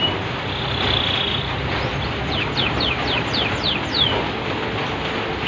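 Steady hiss of falling rain, with a canary chirping over it. There are a few rising chirps near the start and a short trill about half a second in, then a quick run of about seven downward-sweeping notes.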